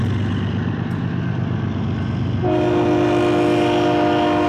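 Diesel freight train passing, with engine hum and rail rumble. About two and a half seconds in, a locomotive air horn starts sounding a steady multi-note chord and holds it.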